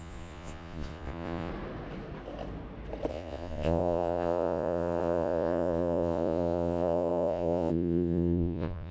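Skateboard wheels rolling on rough asphalt, the rolling noise building up and running loud for several seconds. Near the end come a few sharp clacks as the board is popped and hits the manual pad.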